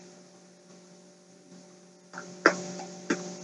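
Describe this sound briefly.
Steady low electrical hum of the recording setup, with a few faint brief clicks.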